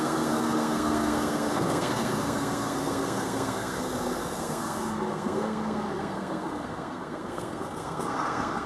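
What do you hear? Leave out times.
Jelcz 120MM/2 city bus heard from inside the passenger cabin.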